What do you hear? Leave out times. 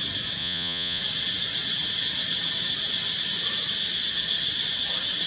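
Steady, high-pitched chorus of insects calling.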